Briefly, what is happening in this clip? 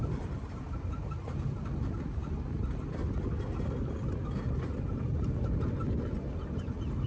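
Golf cart driving along a paved path.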